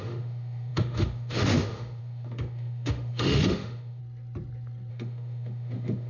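Small cordless power driver spinning bolts in, three short bursts of whirring with light clicks between, over a steady low hum.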